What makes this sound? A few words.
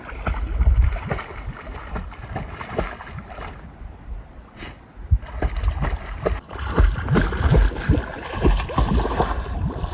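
dog swimming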